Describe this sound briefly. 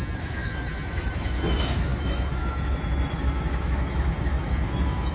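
Alco C420 and MLW M420 diesel locomotives working a freight train past at close range, their 12-cylinder Alco 251 engines making a heavy, steady low rumble. Thin, high steel-wheel squeal sounds over it from the curved track.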